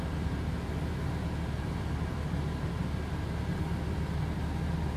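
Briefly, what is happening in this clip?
Automatic car wash running, heard from inside the pickup's cab.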